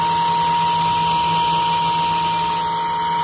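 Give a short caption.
Losi Mini-B's 7800kV brushless motor and 28-tooth pinion gearing driving the wheels with no load.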